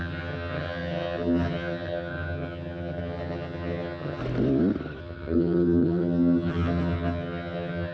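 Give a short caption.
A dirt bike engine running under the rider as it is ridden over a dirt track, its pitch rising and falling with the throttle.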